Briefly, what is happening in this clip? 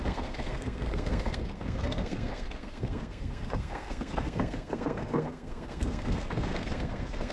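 Mountain bike descending a rough, rooty dirt trail, heard from a rider-worn action camera: steady wind rush on the microphone, the tyres on dirt and roots, and the bike clattering and rattling over the bumps.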